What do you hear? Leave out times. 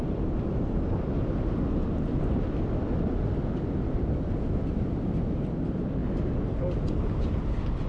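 Steady wind rumbling on the microphone over ocean surf on an open beach.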